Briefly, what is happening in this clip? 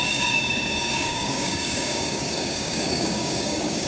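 Stockholm Metro C6 subway car running, heard from inside the car: a steady wheel-on-rail rumble.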